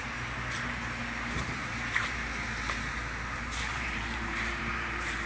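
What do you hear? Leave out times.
Steady motor-vehicle noise: an engine running close by.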